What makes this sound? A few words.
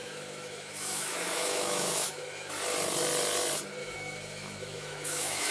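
spindle sander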